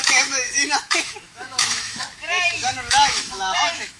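Shovel blade scraping and striking through a concrete mix on the ground: a few short, sharp scrapes at irregular intervals about a second apart. Voices talk in the background.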